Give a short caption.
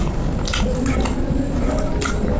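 A person chewing soft kheer and malpua close to the microphone, with many sharp, irregular mouth clicks and smacks throughout.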